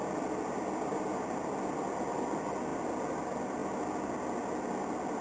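Homemade ice-cooler air conditioner running on solar power: a steady whir of its fan, even throughout, with a few faint steady tones.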